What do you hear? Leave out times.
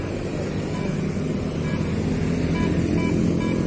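Road traffic: cars and motorcycles passing in a steady wash of noise.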